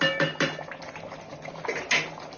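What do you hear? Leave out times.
Wooden spatula stirring a thick beef and chana dal curry in a nonstick pan.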